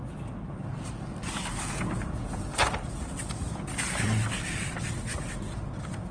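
Paper instruction booklet being handled and its pages turned: rustling and crinkling for a few seconds, with a sharp snap of paper about two and a half seconds in.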